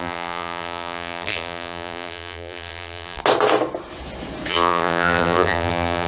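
Water bubbling in a glass bong as a hit is drawn through it, starting suddenly about three and a half seconds in. A short click comes a second or so before.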